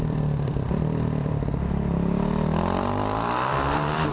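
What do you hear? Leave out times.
Enduro dirt bike's engine revving up and falling back again and again as it is ridden through gears, heard close from the rider's helmet.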